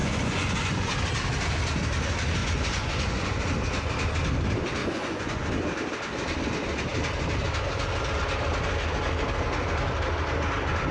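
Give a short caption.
Freight train passing close by.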